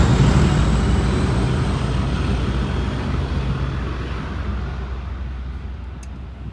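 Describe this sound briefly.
Colas Rail Class 37 diesel locomotive on a test train passing through a station at speed.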